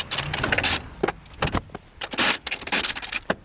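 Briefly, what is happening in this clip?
Metal tools and parts clinking and rattling in bursts of sharp clicks, with quieter gaps between.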